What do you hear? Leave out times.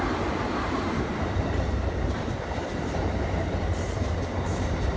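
Amtrak train hauled by a Siemens ACS-64 electric locomotive, with Amfleet coaches, running past the platform, a steady rumble and clatter of wheels on rails.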